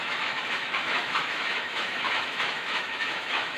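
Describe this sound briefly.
Shuttle loom converted to a rapier loom running at speed and weaving plain cloth: a loud, fast, steady mechanical clatter of rapid beats.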